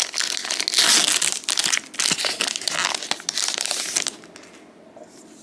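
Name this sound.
foil wrapper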